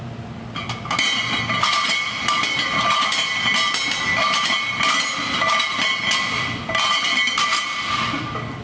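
Loaded barbell clanking as it is rowed, irregular metal knocks over a steady high whistling tone. Both start about half a second in and die away near the end.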